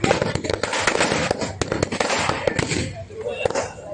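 A dense run of firecrackers going off, many sharp bangs a second, thinning out about three seconds in.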